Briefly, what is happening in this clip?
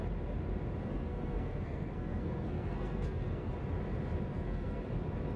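Steady cabin noise inside the Shanghai Maglev train running at high speed: a constant low rumble of rushing air and running noise, with a faint steady high whine through it.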